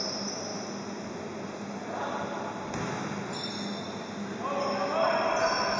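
Sounds of an indoor basketball game on a hardwood court: players' voices calling out over a steady hall background, with a basketball bouncing. A louder call comes about four and a half seconds in.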